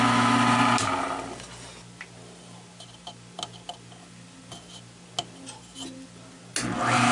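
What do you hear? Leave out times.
Wood lathe running, its motor humming steadily, while a skew chisel cuts a spinning wooden handle with a dense scraping noise. The cutting comes in four stretches, with quieter gaps between them that hold only scattered light clicks.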